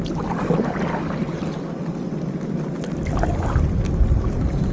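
Sea water lapping and sloshing around a kayak, with a few light clicks and knocks near the start.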